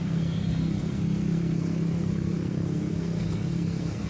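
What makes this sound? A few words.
vehicle engine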